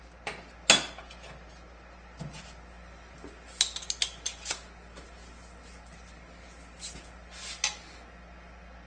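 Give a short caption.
Metal hand tools clinking and knocking as they are picked up and set down: scattered sharp knocks.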